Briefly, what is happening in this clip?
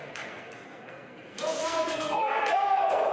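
Steel longswords clashing in a fencing bout: a few sharp metallic clicks.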